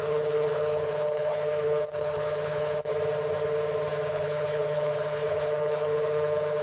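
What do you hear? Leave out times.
Cosworth 2.4-litre V8 of a T127 Formula One car running at a steady fast idle while it warms up: a loud, even engine note with no revving.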